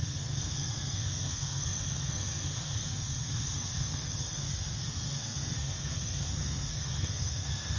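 Steady outdoor background: a continuous high hiss over a low rumble, unchanging throughout, with no distinct events.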